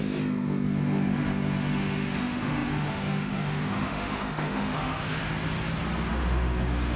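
Passing road traffic: a steady engine drone for the first five seconds or so, then a deeper low rumble near the end.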